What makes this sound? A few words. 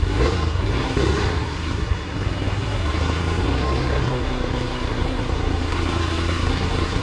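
motorcycle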